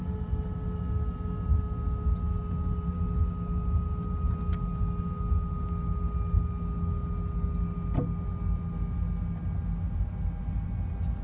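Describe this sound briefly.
Cabin noise of an Airbus A320ceo taxiing: a steady low rumble with the engines' whine tones drifting slowly lower in pitch.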